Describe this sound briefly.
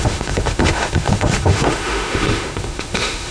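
A paper fact-file card handled and tapped close to the microphone: a run of soft, irregular taps and clicks.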